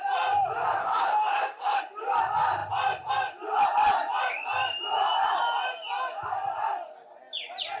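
An audience crowd cheering and chanting in a rhythm of about three shouts a second, with a drawn-out whistle about four and a half seconds in.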